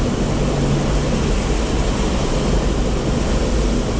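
Steady low rumble of a vehicle driving: engine and tyre noise heard from inside the cabin.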